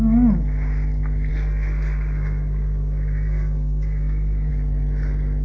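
A woman's short closed-mouth "mm" of tasting at the start, falling in pitch. Then faint, irregular soft chewing over a steady low electrical mains hum.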